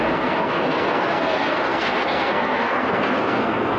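Formation of Aermacchi MB-339 jet trainers flying past with their turbojet engines: a steady, loud rush of jet noise with no breaks.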